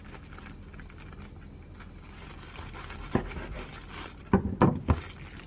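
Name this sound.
parchment paper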